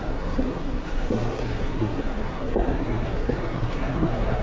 Leopold museum, Wien, Austria - walking, spaces